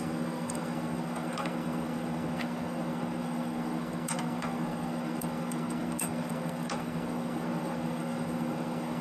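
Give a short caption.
Steady mechanical hum in a small workshop, with a few scattered sharp clicks and taps from tools and brake-line fittings being handled.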